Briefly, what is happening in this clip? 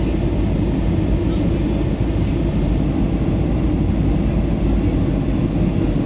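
Steady low roar of an airliner's cabin noise, jet engines and airflow heard from inside the cabin.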